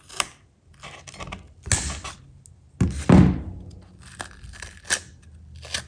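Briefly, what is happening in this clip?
Scissors snipping through a used oil filter's pleated paper media in a series of separate sharp cuts with pauses between them.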